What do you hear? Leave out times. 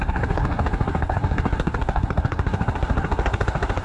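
Robinson R44 helicopter heard from inside the cabin: a loud, steady engine and rotor drone.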